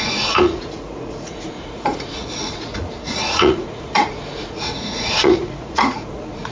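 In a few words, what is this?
spokeshave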